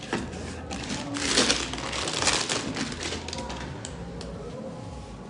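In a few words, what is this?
packaging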